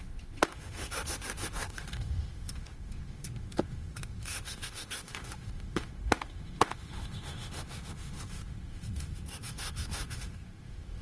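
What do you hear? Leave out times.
A large cleaver sawing back and forth through a stingray's wing on a wooden chopping block, making runs of rapid rasping scrapes. A few sharp knocks of the blade on the board cut through it.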